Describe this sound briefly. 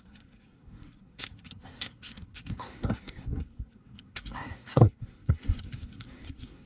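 Irregular clicks, scrapes and rustles of hands handling corrugated plastic wire loom and zip ties in a jet ski's engine bay, with a few louder knocks scattered through.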